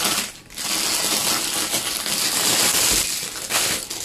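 Clear plastic packaging crinkling as it is pulled open and slid off a rolled-up item.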